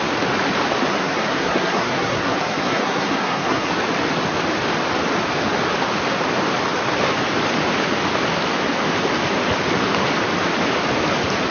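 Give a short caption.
Stream water rushing steadily over rocks, a constant even flow with no change in level.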